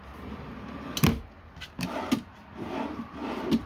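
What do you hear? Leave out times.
Travel-trailer kitchen cabinet drawers, wood-sided, being pulled open, handled and pushed shut.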